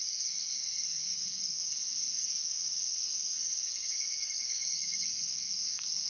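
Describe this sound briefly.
A steady, high-pitched chorus of insects buzzing without a break.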